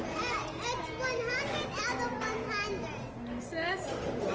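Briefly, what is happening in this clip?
Children's high voices talking and calling out excitedly, with rising and falling pitch, over the murmur of people at other tables.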